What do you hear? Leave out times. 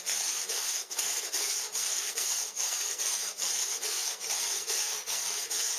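Long toothed hand saw cutting into a block of soft Bath stone (limestone), a steady gritty rasp in back-and-forth strokes.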